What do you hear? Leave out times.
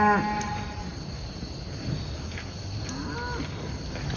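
Cattle mooing.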